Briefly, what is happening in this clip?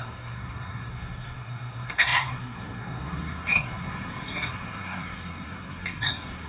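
Farm tractor engine running steadily as it pulls a tipper trailer away, with about ten short, sharp squawks over it, spaced irregularly.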